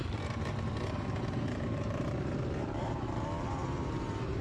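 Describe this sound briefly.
Dirt bike engine running under the rider, its revs rising and falling again and again as the bike pulls away and rides over rough, muddy ground.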